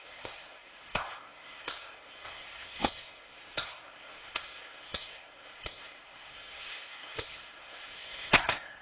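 Stir-frying in a wok: a metal spatula strikes and scrapes the wok about every three-quarters of a second, each stroke ringing briefly, while vegetables and meat sizzle in the hot oil. A louder double clang comes near the end.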